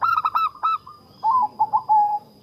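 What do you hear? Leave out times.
Zebra dove (perkutut) cooing.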